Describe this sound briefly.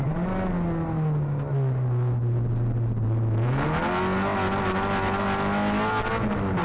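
Opel Astra rally car's engine heard from inside the cockpit, pulling hard through the gears with the pitch climbing in each gear and dropping at each upshift.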